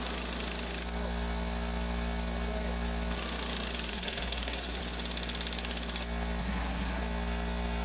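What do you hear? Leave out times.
Impact wrench hammering a nut tight on a Dana Model 18 transfer case in two bursts.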